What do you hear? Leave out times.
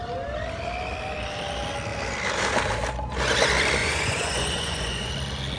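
Electric motor and gears of a Tamiya MF-01X radio-controlled truck whining, rising and falling in pitch as the throttle opens and closes.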